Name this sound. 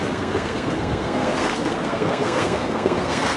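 wading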